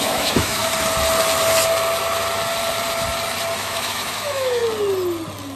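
Vax Mach Air upright vacuum cleaner running on carpet with a steady whine. Its motor then winds down, the whine falling in pitch near the end.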